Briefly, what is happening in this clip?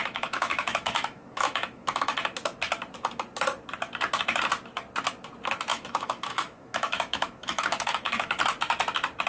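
Fast typing on a Corsair K95 RGB Platinum mechanical keyboard with linear Cherry MX Speed switches: a dense run of key clacks, broken by a few brief pauses.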